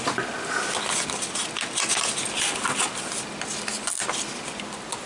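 Light crinkling and small clicks of paper and plastic being handled as a foam adhesive dimensional is peeled off its sheet and pressed onto a piece of card, with a sharper crackle about three and a half seconds in.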